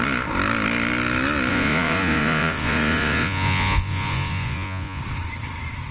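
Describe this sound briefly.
Dirt bike engine revving up and down under load on a steep grassy climb, with wind rushing over the microphone.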